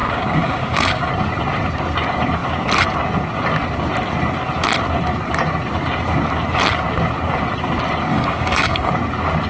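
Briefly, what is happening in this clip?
Dishwasher wash cycle heard from inside the tub: a steady rush of water spraying from the pump-fed spray arms.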